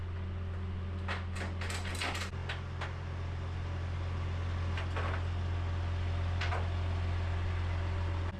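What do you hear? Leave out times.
Car-carrier truck's engine running with a steady low drone that changes pitch a few times, under clusters of metal clanks and knocks from the carrier's deck and door hardware.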